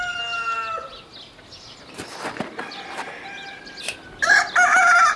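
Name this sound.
rooster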